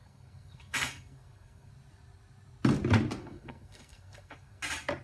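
Knocks and clunks of cookware and containers being handled at a stove: one sharp knock about half a second in, a louder cluster of thuds about two and a half seconds in, and more near the end, over a faint steady hum.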